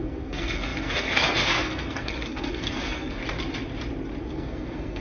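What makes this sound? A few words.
parchment paper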